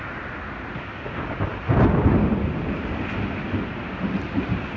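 Heavy rain and strong wind of a severe thunderstorm: a dense, steady rushing, with a louder surge about two seconds in.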